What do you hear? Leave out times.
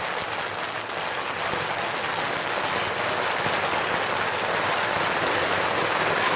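A long string of firecrackers going off in a dense, continuous crackle.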